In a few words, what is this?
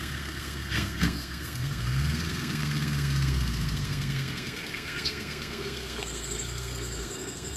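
van engine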